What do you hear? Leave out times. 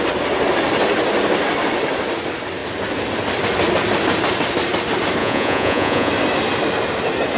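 Freight cars of a CSX mixed freight train rolling past.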